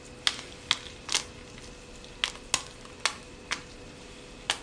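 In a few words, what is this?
doorbell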